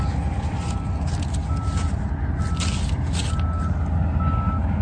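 Harvest machinery running nearby, a steady low rumble, with a warning alarm beeping about once a second. Dry corn leaves rustle as they are handled, most around the middle.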